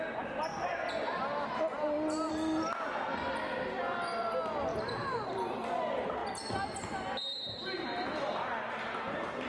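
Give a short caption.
A basketball bouncing on a hardwood gym floor, with the voices of players and spectators echoing in the gym.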